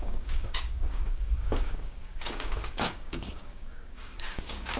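A few short, sharp knocks and taps, the loudest about three seconds in, over a steady low rumble.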